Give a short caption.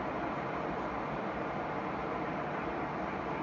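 Steady cabin noise inside a McDonnell Douglas MD-88 airliner in flight: an even rush of air along the fuselage with the hum of its rear-mounted Pratt & Whitney JT8D turbofans, heard from a forward seat.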